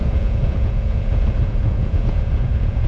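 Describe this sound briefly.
Motorcycle engine running at a steady cruise, its note easing slowly lower over the stretch, under heavy low wind rumble on the microphone.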